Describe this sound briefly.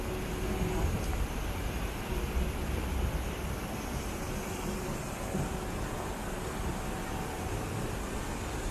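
Steady city ambience: a continuous hum of road traffic with low rumble.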